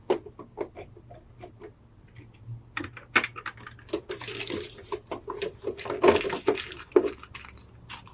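Clear plastic blister tray crackling and clicking as hands handle it and lift a figure out, with its translucent wrapping rustling. The sound starts as scattered clicks about half a second in and builds to denser crinkling through the middle before thinning out near the end.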